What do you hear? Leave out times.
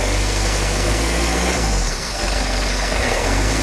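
Fiat Ducato 2.5 TDI four-cylinder turbodiesel idling cold at about freezing, a short while after a cold start. Its pitch rises and falls briefly a few times.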